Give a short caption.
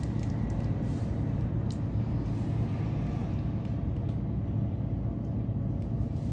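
City bus engine and drivetrain running as a steady low rumble, heard from inside the passenger cabin.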